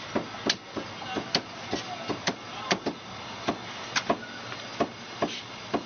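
Meat cleaver chopping red-glazed roast meat on a round wooden chopping block: a quick, uneven run of sharp chops, about two or three a second.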